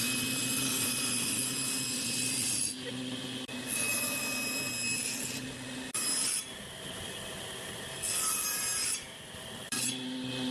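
Table saw running, its blade cutting slots across small pine sticks: several separate cuts, each a spell of high-pitched cutting noise over the saw motor's steady hum.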